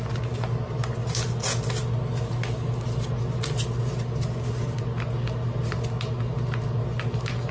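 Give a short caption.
Foil packet of hair-bleach powder crinkling and rustling as it is handled and tipped over a mixing bowl.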